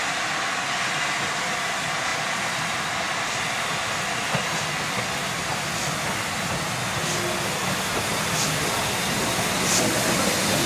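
BR Standard Class 4 tank steam locomotive running slowly past with its train of carriages: a steady hiss of steam and rolling noise, with light regular clicks about every second and a bit. It grows louder near the end as the engine comes alongside.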